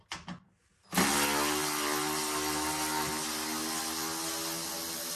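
Cordless brushless impact wrench (Hercules 20V 3/8-inch) running a bolt out. It starts suddenly about a second in and runs steadily for several seconds.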